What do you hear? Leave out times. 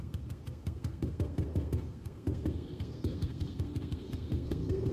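Paintbrush tapped rapidly against cloth laid over a board, stippling paint.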